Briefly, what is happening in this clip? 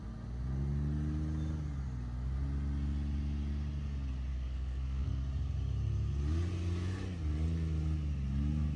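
Off-road Jeep engines working at low speed while rock crawling.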